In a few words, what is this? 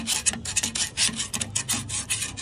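scraping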